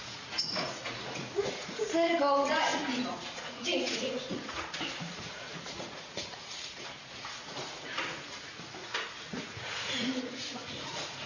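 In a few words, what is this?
voices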